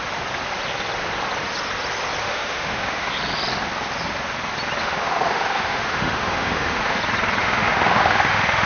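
NH90 helicopter's rotor and turbines as it approaches head-on, an even rotor chop growing steadily louder.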